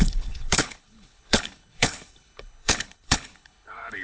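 Five shotgun shots from several hunters firing at a flock of decoying ducks, unevenly spaced over about two and a half seconds.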